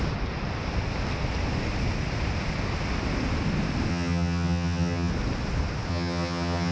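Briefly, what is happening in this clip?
Loud, steady rush of whitewater rapids and falling water, heard close up from a kayak in the current. A deep rumble from water and wind buffeting the microphone sits under it.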